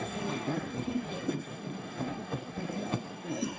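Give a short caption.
Moscow Metro train running past close by as it slows to arrive at the station: wheels clicking over the rail joints.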